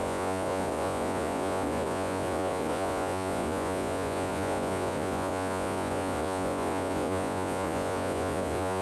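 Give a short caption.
Stream water running over and between rocks, a steady rushing sound.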